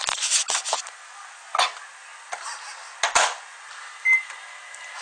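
Clattering knocks as a cloth sailor hat is handled and put into a microwave, then a loud clunk of the microwave door shutting and, about a second later, a short high beep from the keypad as it is started. Thin sound with no low end, as from a phone's microphone.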